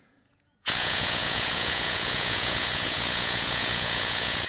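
Ridgid Octane 1/4-inch cordless impact driver hammering on a car lug nut torqued to about 100 ft-lb. It starts about a second in, runs steadily for nearly four seconds, and stops once the nut breaks loose.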